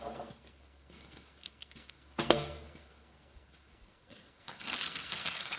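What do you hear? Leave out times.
Crushed gravel crunching and scraping in several short spells.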